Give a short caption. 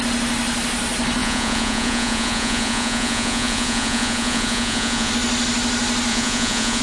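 Vertical band sawmill running with a loud, steady hum while a large jackfruit log is pushed through the blade.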